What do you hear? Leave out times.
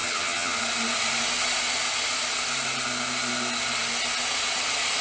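Small benchtop band saw running and cutting through a block of Delrin (acetal) plastic, a steady whir throughout.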